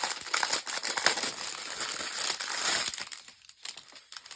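Clear plastic packaging crinkling as it is handled, dense for about the first three seconds, then dying down.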